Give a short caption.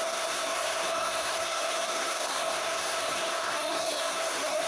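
Electric plunge router running steadily with a high whine, its straight bit cutting a hinge recess into a wooden door frame. The pitch dips slightly a couple of times as the bit takes load.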